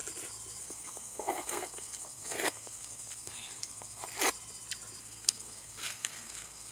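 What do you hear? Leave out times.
Insects chirring steadily and high-pitched, with scattered short wet clicks and a few louder slurps and bites as watermelon is eaten and its juice drunk from the rind.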